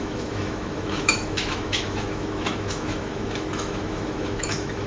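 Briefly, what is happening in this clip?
Metal spoon and chopsticks clinking against ceramic bowls and dishes while eating: a few scattered clinks.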